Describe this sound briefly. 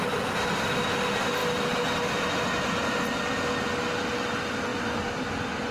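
Several electric locomotives coupled together running past on the rails.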